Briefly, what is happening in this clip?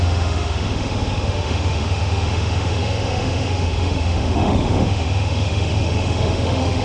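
Small Kawasaki Ninja parallel-twin motorcycle engine running under way, under heavy wind rush over the rider's microphone.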